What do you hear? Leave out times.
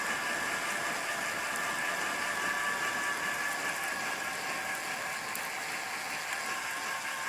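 Steady whirring riding noise of a Raleigh M80 mountain bike rolling along a paved trail, with a couple of steady high tones over it.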